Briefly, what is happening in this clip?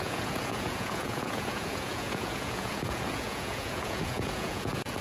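Heavy rain falling steadily, with frequent irregular sharp taps of drops landing close by.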